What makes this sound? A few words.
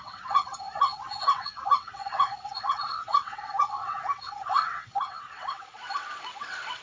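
animal call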